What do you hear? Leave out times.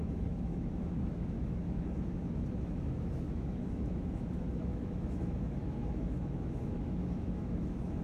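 Steady drone of airflow and the twin jet engines inside an Airbus A320 cabin during the descent, with a steady low hum and a fainter higher tone running through it.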